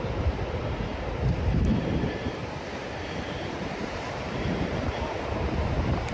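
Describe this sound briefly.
Wind buffeting the microphone in uneven gusts over the wash of surf breaking on rocks.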